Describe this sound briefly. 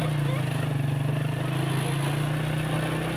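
Vehicle engine running at a steady pitch while driving along a gravel road, with road and wind noise.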